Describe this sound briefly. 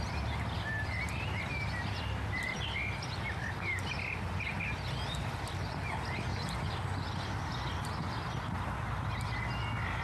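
Hoofbeats of a horse trotting on a sand dressage arena, under a steady low rumble, with a few short high chirps at times.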